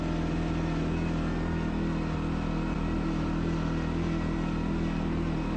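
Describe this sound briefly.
CFMoto 450L ATV's single-cylinder engine running under way at a fairly constant speed.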